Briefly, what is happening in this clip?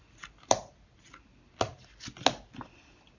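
Trading cards being flicked through and laid down onto piles: a run of sharp, irregular snaps and slaps, card against card.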